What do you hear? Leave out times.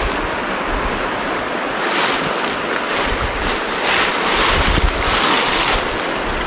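River water rushing in a steady hiss that swells a few times, with wind buffeting the microphone in low bumps.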